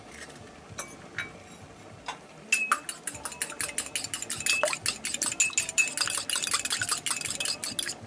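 Fork beating an egg in a small ceramic cup: a fast run of clinks of the fork against the cup, about eight a second, starting about two and a half seconds in after a few scattered clicks and stopping just before the end.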